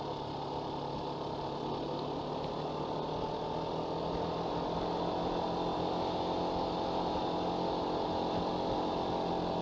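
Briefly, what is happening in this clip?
Fantic trail motorcycle engine running under way. Its note climbs steadily as the bike accelerates.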